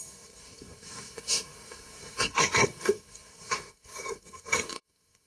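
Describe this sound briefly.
Steel clinking against steel on an anvil: a forged iron ring and tools set down and handled on the anvil and a steel block.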